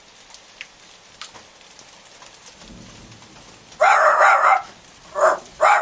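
Steady rain with scattered drips, a faint low rumble of thunder about two and a half seconds in, then a Jack Russell terrier barking at the thunder: one drawn-out bark followed by two short ones.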